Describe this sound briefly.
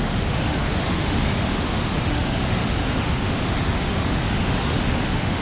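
Augrabies Falls on the Orange River in flood: a huge mass of water pouring over the falls in a loud, steady rush of noise, heaviest in the low end.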